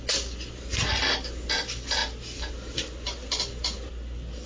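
Green painter's tape being handled and laid on a board. There is a sharp click, then scattered light ticks and crackles as strips are pulled and pressed down, and near the end a rasping noise of tape being pulled off the roll.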